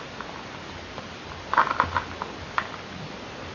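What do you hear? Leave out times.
Small plastic toys clicking and rattling as they are handled.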